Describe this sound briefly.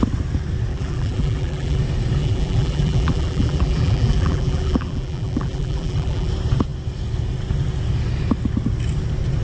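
Steady low engine rumble with a constant droning hum from heavy machinery running close by, with scattered light clicks and knocks of fishing gear being handled on the rocks.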